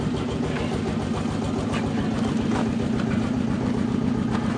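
A motor-driven machine running steadily: a constant hum over a fast, even low throb.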